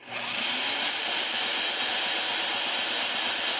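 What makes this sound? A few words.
electric drill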